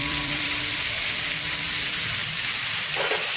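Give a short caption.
Shrimp and vegetable stir-fry sizzling in a frying pan, a steady hiss.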